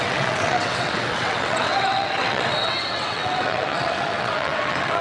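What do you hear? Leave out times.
Basketball game sound in a large, echoing hall: the chatter of many voices, basketballs bouncing on a hardwood court, and sneakers squeaking on the floor several times, each squeak short and high.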